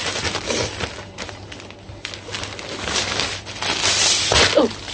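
Clear plastic packaging bag crinkling and rustling as a folded blanket inside it is handled and pulled out, loudest about four seconds in. A short vocal 'mm' is heard twice.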